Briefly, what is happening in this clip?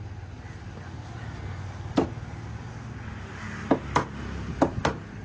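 Irregular sharp chops of a heavy cleaver cutting through fish onto a wooden log-section chopping block.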